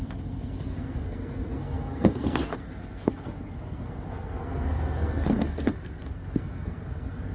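Handling noise from a hand-held phone as it is carried: scattered knocks and rustles, the loudest about two seconds in. Under it runs the steady low hum of a vehicle engine running.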